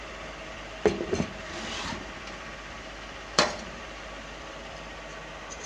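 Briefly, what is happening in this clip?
Stainless-steel bowls and plates knocking and clinking as they are handled.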